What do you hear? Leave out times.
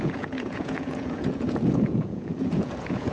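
Wind rushing over the microphone of a riding mountain biker, with tyre noise and many small rattles and knocks from the bike on the trail.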